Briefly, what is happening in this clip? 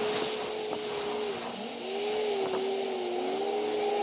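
Komatsu WA500 wheel loader's diesel engine revving up, holding and dropping back again and again as the machine works its loading cycle, over a steady drone.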